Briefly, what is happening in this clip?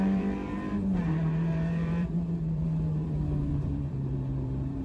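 Honda H-series inline-four engine pulling hard on track, heard from inside the car's cabin.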